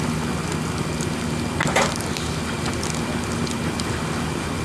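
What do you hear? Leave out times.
Wood fire burning in a metal fire box.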